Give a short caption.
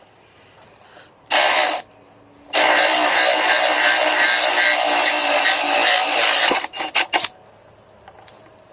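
Cordless drill running a hole saw through the centre of a plastic hubcap: two short bursts.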